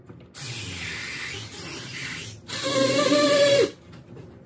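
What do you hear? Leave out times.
Power drill run in several short bursts, each spinning up and winding down as the trigger is pressed and let go, drilling holes in an electrical panel cover.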